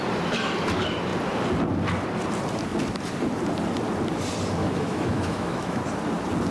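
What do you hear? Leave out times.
Loud, steady rumbling noise with a few scattered clicks.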